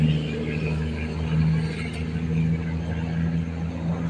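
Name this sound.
vehicle engine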